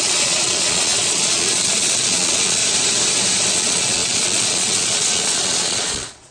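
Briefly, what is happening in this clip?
A 9-ft Colombian boa constrictor hissing.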